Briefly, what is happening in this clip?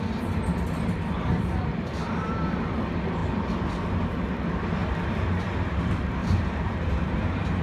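Interior running noise of the vintage M-24 tram: a steady low rumble of steel wheels on the rails, with occasional sharp clicks.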